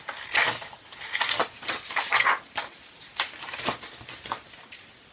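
Pages of a picture book being turned and handled: paper rustling with a few soft taps, the sharpest about half a second in.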